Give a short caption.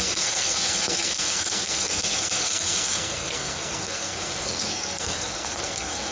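Onion, carrot and green peas sizzling in hot oil in a nonstick kadai, stirred with a silicone spatula that gives a few light taps. The sizzle is steady.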